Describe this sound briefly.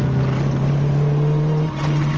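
Nissan 240SX (S13) drift car's engine heard from inside the cabin, held at fairly steady revs with its pitch slowly climbing.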